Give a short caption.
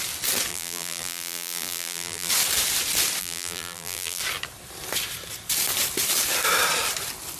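A wooden frame saw, its 530 mm blade tensioned by a twisted string, cutting through a branch.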